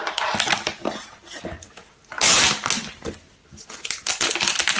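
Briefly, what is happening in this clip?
Plastic wrapping crinkling and rustling in repeated bursts as a power cable and its packaging are handled.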